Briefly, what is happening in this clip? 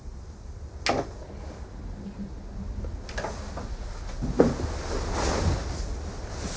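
Bedclothes rustling, with scattered clicks and small knocks from a wooden bed as someone climbs in and settles, over a low steady rumble.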